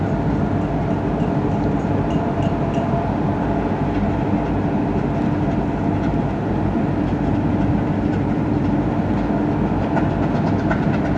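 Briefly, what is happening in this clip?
Cargo ship's diesel engine running steadily under way, a continuous drone with a steady low hum and faint ticking.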